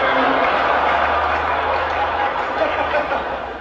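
Large theatre audience laughing, a dense wash of crowd laughter that fades away near the end.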